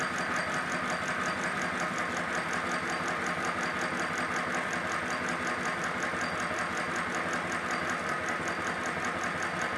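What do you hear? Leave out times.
5-inch gauge live-steam model of the Lion locomotive running free on the bench, its wheels spinning: a steady, rapid, even beat of exhaust and motion. The gas burner is off, so it runs on the boiler's stored steam alone.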